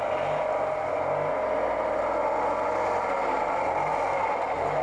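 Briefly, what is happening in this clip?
UAZ-469 off-roader's engine running under load, revving up and down as the vehicle is winched up a steep muddy bank.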